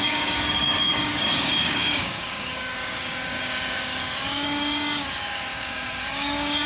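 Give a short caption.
Hart 40-volt brushless turbo fan leaf blower running.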